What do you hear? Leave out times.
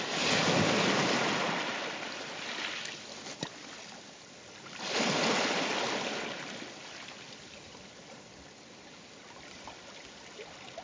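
Sea surf: waves breaking and washing back.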